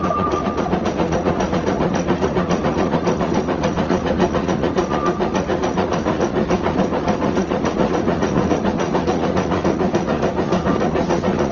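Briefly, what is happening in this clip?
Small narrow-gauge steam locomotive running, heard from its cab: a rapid, steady rhythm of exhaust beats and running-gear rattle.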